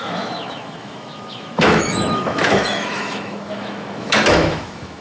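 A door being moved: a sudden swish with short squeaks after it about two seconds in, and a second swish about four and a half seconds in.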